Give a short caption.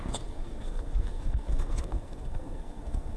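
Light, scattered taps and rubbing from hands squeezing and turning a rubber R/C car tire with a foam insert, mounted on its plastic wheel.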